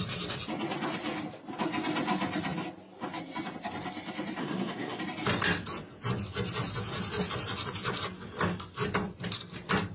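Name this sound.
scrubbing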